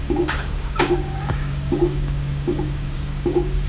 Fermentation airplaintation 09/07/2020
Air gaps releasing an air during fermentation process of apple cider making